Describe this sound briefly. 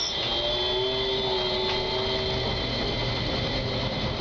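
Konstal 105Na tram running along snow-covered track, heard from the driver's cab: a steady rumble of wheels and motors with a few sharp clicks as the wheels cross rail joints and a switch.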